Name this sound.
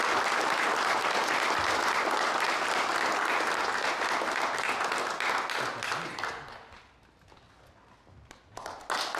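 applause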